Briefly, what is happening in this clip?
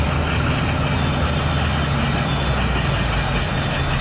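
Steady rumble and hiss of a vehicle travelling along the road, with a thin, high, steady whine over it.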